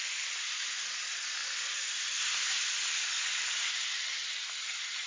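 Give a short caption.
Beef ribs searing in hot fat in a cast-iron pot over a wood fire: a steady sizzle, with a few faint clicks of a metal utensil turning the meat.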